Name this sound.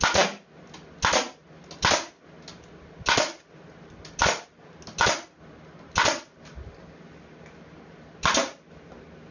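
nail gun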